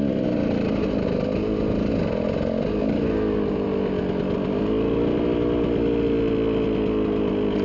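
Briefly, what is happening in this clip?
KTM 125 SX single-cylinder two-stroke dirt bike engine being ridden hard, revving up and down as the throttle is worked.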